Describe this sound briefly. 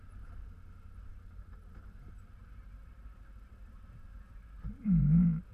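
ATV engine running steadily at low speed over a rough rocky trail, with a few light knocks.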